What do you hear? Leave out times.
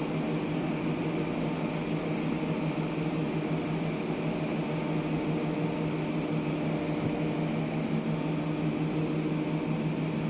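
A steady, unchanging machine drone with a low hum and a higher hiss, such as a fan or motor running.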